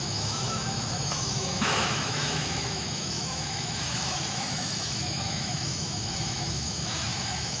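Steady high-pitched insect chorus in the forest, with a brief rustling noise about one and a half seconds in.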